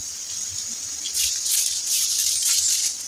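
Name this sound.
rustling leaves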